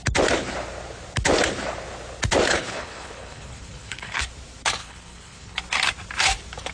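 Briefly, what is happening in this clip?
Semi-automatic AK-47 look-alike rifle fired one round per trigger pull, each shot a separate report.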